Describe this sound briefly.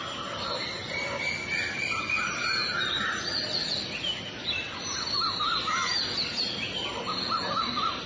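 Several birds chirping and calling in repeated short trills over a steady high hiss.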